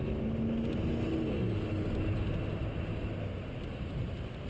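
Road traffic on a highway beside the trail, with a vehicle passing and its engine tone falling in pitch about one and a half seconds in, over a steady low rushing noise.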